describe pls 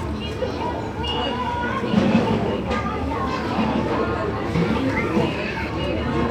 Soundscapes > Urban
Loud India (Moon Dance Café)
Temple, Yoga